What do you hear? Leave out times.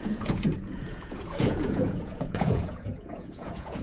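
Handling sounds of a landed giant trevally being unhooked with pliers on a fibreglass boat.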